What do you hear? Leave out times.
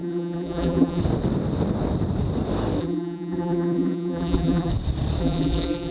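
Dirt bike engine under hard riding, heard from the rider's helmet.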